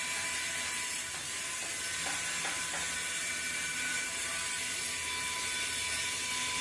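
Steady, loud machinery noise with a constant hiss, a low hum and a few steady tones, over which a hand tool scrapes the surface of a plastic waste pipe to roughen it before epoxy.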